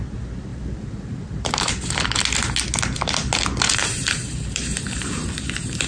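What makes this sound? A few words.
foil packet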